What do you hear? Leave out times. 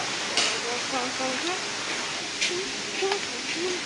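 Indistinct voices in the background.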